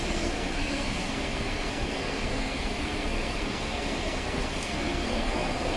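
Steady low rumbling background noise, like a shop fan or heater running, with a few faint light clicks in the second half as small metal parts are fitted into the open housing of a Snap-on MG725 air impact wrench.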